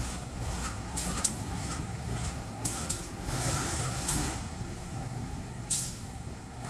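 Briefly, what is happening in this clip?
CC201 diesel-electric locomotive running slowly while being shunted, its engine a steady low rumble.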